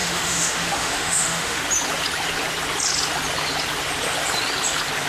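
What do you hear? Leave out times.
Small mountain stream running steadily over stones with a constant rushing trickle.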